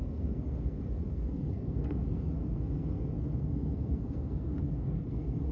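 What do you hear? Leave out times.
Steady cabin noise of an Airbus A319-131 in flight on approach: a low, even rumble of its IAE V2500 engines and the airflow over the fuselage.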